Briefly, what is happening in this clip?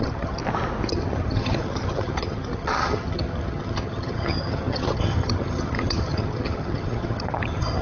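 A person biting and chewing rotisserie chicken, with scattered short mouth clicks and smacks.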